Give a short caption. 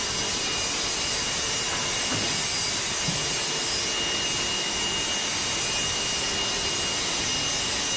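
ESS 3000 stone saw running and cutting stone, a loud, steady, high-pitched hiss of the blade through the stone.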